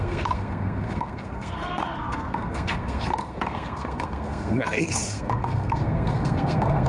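One-wall handball rally: a rubber handball slapped by hands and smacking off the concrete wall and court, an irregular run of sharp smacks every half second or so.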